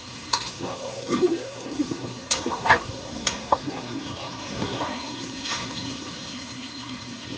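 Metal spoon stirring chicken caldereta in a wok, clinking and scraping against the pan several times over the soft sizzle of the simmering stew.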